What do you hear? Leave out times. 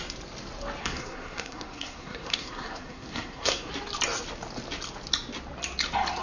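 Close-miked eating sounds from people eating braised pork knuckle: chewing and mouth smacks with many short clicks and taps scattered throughout, fairly quiet.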